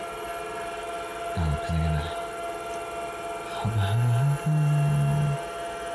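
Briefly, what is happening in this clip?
Apple Lisa 2/10 running with a steady hum. Short, low tones sound at irregular intervals over it.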